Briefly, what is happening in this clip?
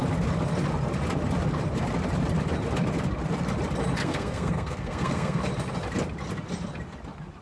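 A vehicle travelling fast on a gravel road.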